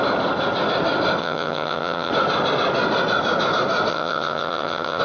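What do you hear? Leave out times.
Model railway train running past on an exhibition layout: a steady, continuous running sound.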